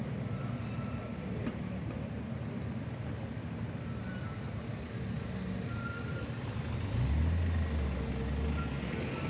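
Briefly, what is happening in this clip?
Steady city street traffic noise from cars and trams passing along a tram-lined road.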